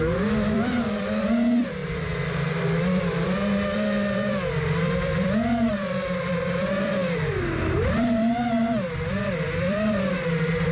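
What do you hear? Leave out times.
Multirotor drone's motors and propellers whining loudly.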